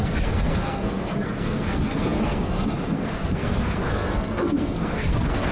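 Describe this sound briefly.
Wind buffeting the microphone over a steady wash of sea water against a drifting boat's hull, with a low rumble and no distinct events.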